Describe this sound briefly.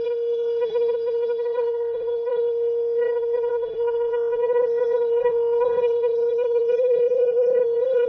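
American Signal T-128 electromechanical rotating warning siren sounding a steady tone during its scheduled monthly test. It holds one pitch throughout, swelling and dipping slightly in loudness as the rotating horn turns.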